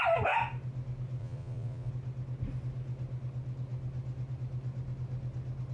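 A husky gives a loud, harsh bark in two quick parts, then a steady low mechanical hum with a fast, even pulse (about five a second) carries on.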